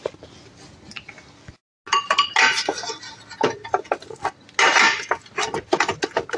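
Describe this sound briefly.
Irregular metallic clinks, rattles and knocks of hand tools and parts being handled on a car's clutch assembly.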